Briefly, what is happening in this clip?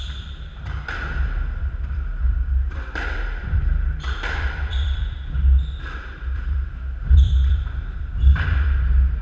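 Squash rally.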